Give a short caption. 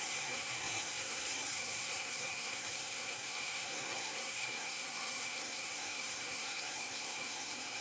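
Chinese mini lathe running at about 690 rpm, a steady machine whine with several held tones. A carbide insert is turning a long taper on mild steel, fed by a motor-driven compound slide.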